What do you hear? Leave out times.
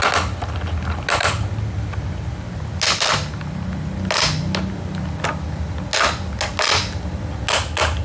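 Plastic toy excavator's arm and bucket being worked by hand: sharp plastic clicks in about a dozen short bursts, some of them quick rattling runs, over a faint low hum.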